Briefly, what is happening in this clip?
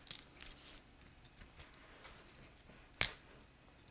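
Hands handling vintage ration packets: a few sharp clicks over a quiet background.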